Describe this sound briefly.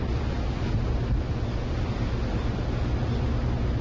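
Steady low hum of the ferry's engines heard from the open deck, under a steady rush of wind and water churning along the hull.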